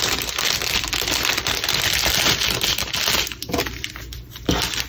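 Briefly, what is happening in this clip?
A small plastic zip bag crinkling, with loose resin diamond-painting drills clicking and skittering as they are swept up off the table and put back into the bag. The rustling comes in stretches, with short pauses.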